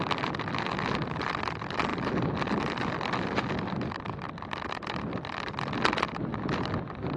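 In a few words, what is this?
wind noise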